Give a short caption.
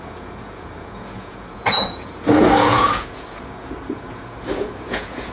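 Sucuk sausage being sliced with a knife on a cutting board.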